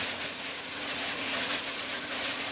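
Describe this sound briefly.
New Holland combine harvester running as it harvests corn: a steady machine hum at one constant pitch under a dense, even hiss.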